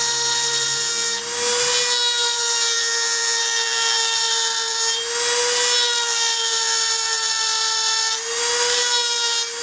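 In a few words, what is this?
rotary tool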